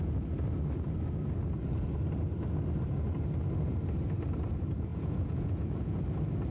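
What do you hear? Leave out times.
Cabin noise of a Boeing 747-8 rolling out on the runway just after touchdown, ground spoilers raised and flaps down: a loud, steady, low rumble of the airframe, engines and wheels.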